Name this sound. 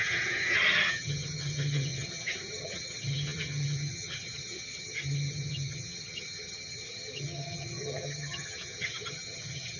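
big cat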